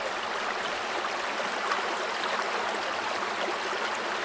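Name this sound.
footsteps, sled, stream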